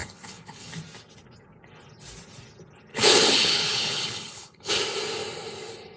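A man's laugh dying away in short breathy bursts, then two long, heavy breaths out, one about three seconds in and one about five seconds in, each fading away.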